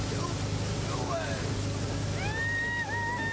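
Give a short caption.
Motorboat engine running steadily under way, a low even hum over the rush of wind and churning wake.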